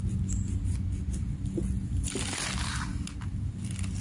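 Knife cutting through a soft young resinous polypore (Ischnoderma resinosum) to take it off a log: one short rasping cut about two seconds in, with a few small clicks and rustles after it.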